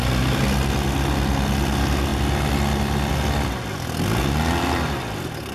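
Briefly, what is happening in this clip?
1957 Johnson Sea-Horse 18 hp outboard, a two-cylinder two-stroke, running under way on the boat.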